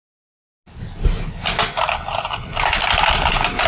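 Typing on a computer keyboard: a few separate key clicks starting about a second in, then a quick run of keystrokes near the end as a login password is entered.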